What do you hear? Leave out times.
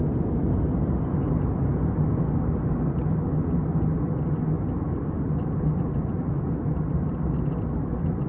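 Steady cabin noise of an Airbus A319 in flight on approach.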